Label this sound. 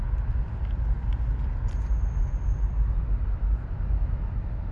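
ambient noise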